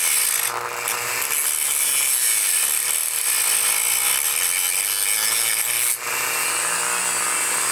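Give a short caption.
Small handheld rotary tool running with an abrasive cut-off wheel, grinding through a screw held in a vise to shorten it: a steady motor whine under a harsh, high grinding hiss. It eases off briefly a few times.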